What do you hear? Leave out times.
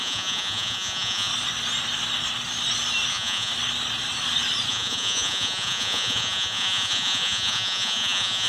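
A large flock of birds perched in bare trees, many calls overlapping into one dense, continuous din.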